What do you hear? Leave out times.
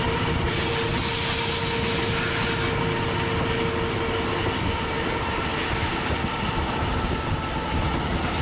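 Diesel-electric locomotive running under full traction: a steady drone and whine from the engine and traction motors over the rumble of wheels on rail.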